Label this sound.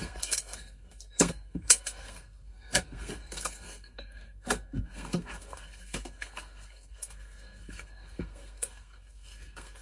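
slime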